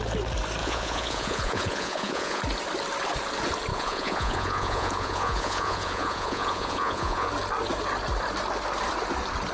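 A shallow rocky creek trickling, with two golden retrievers splashing as they wade and drink from it. A low steady rumble runs underneath.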